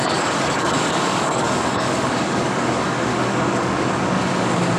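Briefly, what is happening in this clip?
Steady road and engine noise inside a moving car's cabin.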